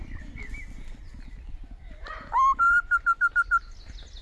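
Crimson rosella calling at close range: a faint wavering note, then a loud rising call about two and a half seconds in. The rising call runs straight into a quick series of about six short, even piping notes.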